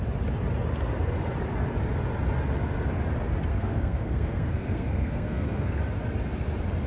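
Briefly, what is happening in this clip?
Steady low rumble of road traffic and idling vehicle engines on a city street, with no single event standing out.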